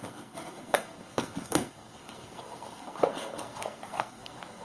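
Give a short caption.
A small cardboard product box being handled and opened by hand: scattered light taps, scrapes and rustles of cardboard as it is turned over and pulled open.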